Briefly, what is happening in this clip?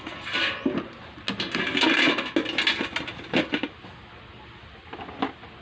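Handling noises of a live spiny lobster on a plastic cutting board.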